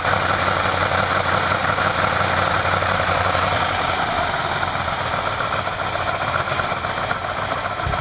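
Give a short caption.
Alfa Romeo Montreal V8 with Spica mechanical fuel injection running on its first test run after head-gasket and cylinder-head work.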